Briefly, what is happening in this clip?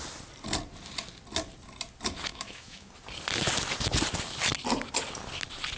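Footsteps scuffing and crunching on a gritty concrete floor strewn with debris.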